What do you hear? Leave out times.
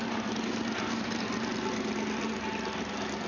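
A NASCAR Whelen Modified's V8 engine runs loudly as the car moves along pit road.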